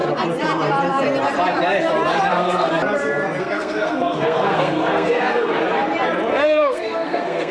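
Crowd chatter: many people talking at once in overlapping conversations, with one voice briefly rising and falling above the rest about six and a half seconds in.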